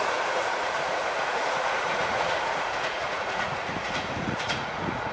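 ER1 electric multiple unit train running away down the line after passing, its wheel and running noise fading steadily. There are a few faint clicks near the end.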